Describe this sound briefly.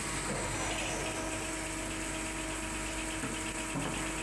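Spinner TC77-SMCY CNC lathe running with a steady machine hum.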